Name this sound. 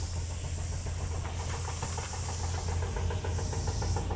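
spray paint can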